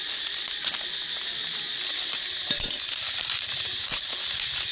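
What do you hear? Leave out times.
Steady high-pitched insect chorus that runs throughout.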